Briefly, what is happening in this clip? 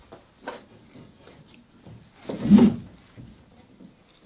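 Wooden wherry hull shifting and coming free from its building mold as it is lifted.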